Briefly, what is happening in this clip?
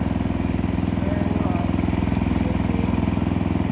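Engine idling steadily at an even, unchanging pitch.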